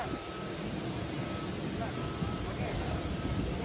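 Steady, loud rumble and hiss of a busy airport apron beside a parked airliner, with a faint high whine that comes and goes in short spells.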